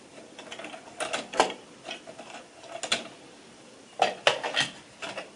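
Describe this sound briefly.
Model railway coaches running on track: irregular light metallic clicks and clacks from wheels and couplings, often in small clusters.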